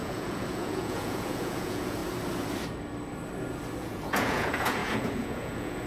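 Rosenthal Trivision Trimmer and its conveyor belt running, a steady mechanical noise with a faint high whine that drops out about two and a half seconds in. A short, louder burst of machine noise comes about four and a half seconds in.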